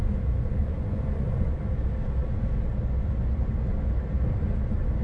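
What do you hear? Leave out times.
Scania S500 truck cruising at speed, heard inside the cab: a steady low engine drone mixed with tyre noise from the wet road.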